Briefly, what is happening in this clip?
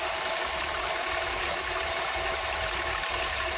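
Electric stand mixer running steadily at high speed, whipping eggs in its steel bowl.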